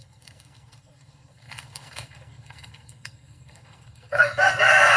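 A rooster crows once, loud and about a second and a half long, near the end. Before it there are only faint rustles and a couple of light knocks.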